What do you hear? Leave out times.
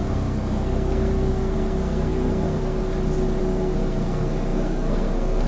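Helicopter flying over.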